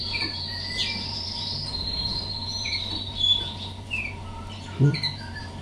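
Small songbirds chirping: a long, high, thin trill over the first couple of seconds, then scattered short high chirps.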